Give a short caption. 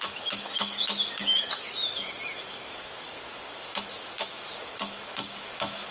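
A hand tool striking a timber log being shaped.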